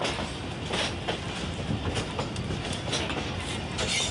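A passenger coach of the Millat Express rolling along the track, heard from aboard: a steady rumble of the wheels with several sharp clacks as they cross rail joints, the loudest shortly after the start.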